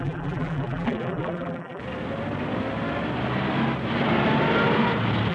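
Car engine running with road noise on an old, hissy film soundtrack, with a faint rising whine in the second half.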